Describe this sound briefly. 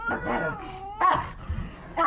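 Small dog barking and whining.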